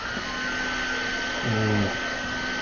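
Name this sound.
hot-air blower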